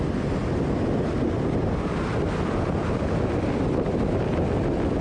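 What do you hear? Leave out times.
Steady wind rushing over the microphone of an action camera on a moving motorcycle, with the bike's running and road noise beneath it.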